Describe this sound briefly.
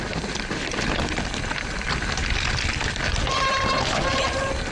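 Electric mountain bike rolling fast down a loose, rocky trail: tyres crunching over stones and the bike rattling, with constant clicks and knocks, and wind noise on the chest-mounted action camera's microphone.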